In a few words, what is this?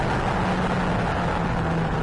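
car engine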